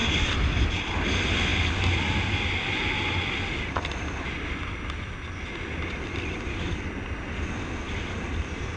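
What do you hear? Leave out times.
Wind rushing over the microphone of a paraglider pilot's camera in flight.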